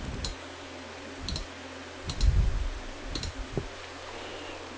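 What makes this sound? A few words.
computer mouse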